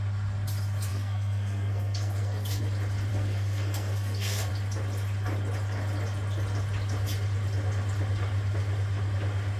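1962 Constructa K4 washing machine: a steady electric hum switches on abruptly just after the start, with water rushing in the machine, and cuts off abruptly about eleven seconds later.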